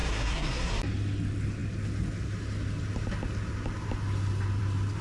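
Low road and engine rumble inside a moving Toyota's cabin. About a second in it changes abruptly to a steady low hum with a few faint ticks.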